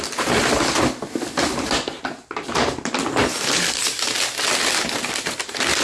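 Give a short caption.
White tissue paper rustling and crinkling as it is handled and pulled away from a candle.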